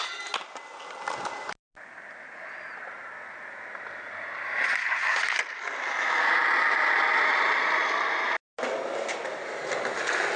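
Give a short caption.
Skateboard wheels rolling over asphalt and concrete, with sharp clicks and knocks from the board, heard across several short clips with abrupt cuts.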